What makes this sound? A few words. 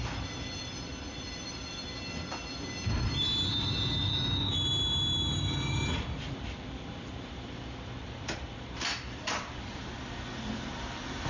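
jet bridge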